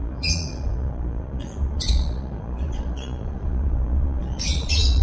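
Lovebird giving short, high-pitched chirps, about five of them, two in quick succession near the end.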